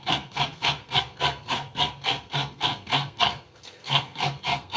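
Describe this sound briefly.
Coconut being grated by hand into a steel bowl.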